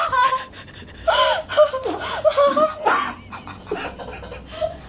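Laughter and gasping, excited voice sounds in short bursts, without clear words.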